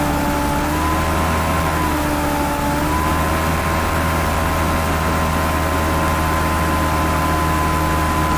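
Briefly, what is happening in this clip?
A steady mechanical drone.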